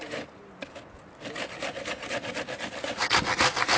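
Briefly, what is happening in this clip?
Red cabbage being grated on a metal box grater.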